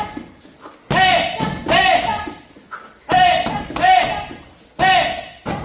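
Taekwondo kihap shouts, two people taking turns, each with a sharp thud as a kick hits a freestanding kicking bag. The shout-and-kick pairs come in quick succession about every two seconds.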